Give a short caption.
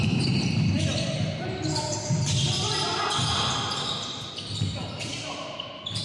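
Basketball bouncing on a hardwood gym floor during play, with players' voices, echoing in a large hall.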